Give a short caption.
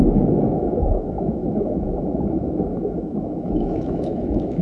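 Low, murky rumbling drone of an underwater ambience bed in a documentary soundtrack.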